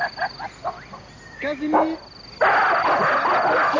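A few short calls, then about two and a half seconds in a sudden, loud, harsh scream from a silverback gorilla as it charges, carrying on to the end.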